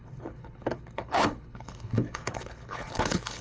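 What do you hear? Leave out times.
Foil trading-card pack wrappers crinkling as they are handled and opened, in a few short rustles and clicks.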